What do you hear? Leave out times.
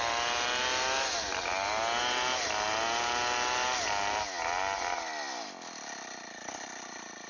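Stihl 070 two-stroke chainsaw running at full throttle while cutting teak wood, its pitch dipping and recovering several times under load.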